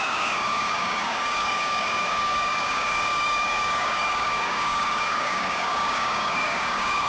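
Jet engine running: a steady high whine over a rushing roar, its pitch easing down slightly just after the start.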